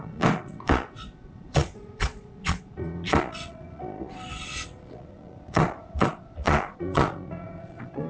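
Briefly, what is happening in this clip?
Chef's knife slicing green and red chili peppers on a plastic cutting board.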